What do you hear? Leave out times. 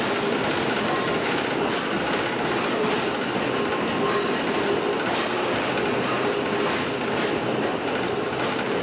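Moving passenger train heard from on board: the steady rumble and rattle of the cars running on the track, with wheels clicking over rail joints and a faint steady whine underneath.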